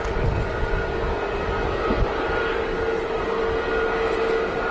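Airbus A320neo jet airliner taxiing with its turbofan engines at idle: a steady whine over a low rumble.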